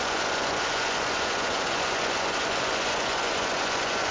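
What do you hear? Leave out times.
Electric motor and propeller of an Easy Glider RC plane running steadily under power, a steady high whine over a loud rushing of airflow, picked up by the onboard camera's microphone.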